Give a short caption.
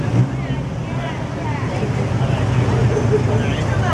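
Busy street traffic: car and taxi engines running steadily close by, with passers-by talking over it.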